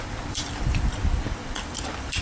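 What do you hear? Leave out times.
Crisp green mango being chewed, with irregular sharp crunches and clicks.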